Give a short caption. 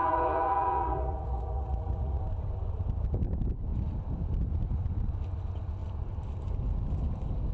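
A GE AC4400CW diesel locomotive's multi-note air horn sounding for a grade crossing.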